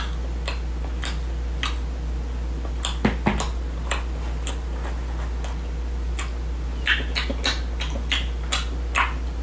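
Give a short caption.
Eating sounds close to the microphone.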